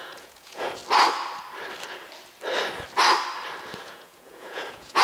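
A man's forceful exercise breathing during repeated high-knee lunges: three times, about two seconds apart, a short inhale followed by a sharp, louder exhale blown out as the knee drives up.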